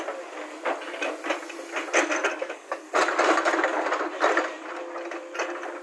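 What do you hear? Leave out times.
JCB tracked excavator running.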